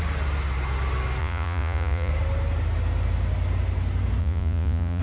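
Heavy diesel fire trucks rolling slowly past one after another, their engines making a steady deep rumble.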